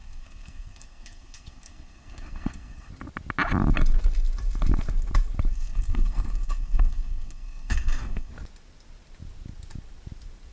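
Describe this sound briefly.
A nonstick frying pan being handled and tipped over a plate as a fried egg is served: irregular knocks and scrapes.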